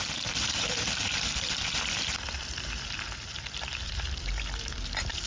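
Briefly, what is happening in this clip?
Food frying in hot oil in a pan.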